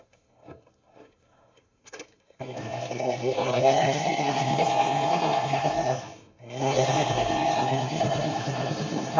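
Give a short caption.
Scattered small clicks and rustles of fabric and the machine being handled.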